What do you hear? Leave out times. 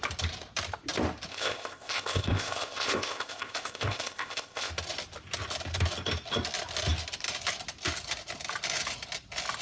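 Loaded brass pistol cartridges clinking and rattling as they are swept by hand over a perforated metal packing plate and drop into its holes. There are dense, irregular clicks throughout, with a few louder knocks.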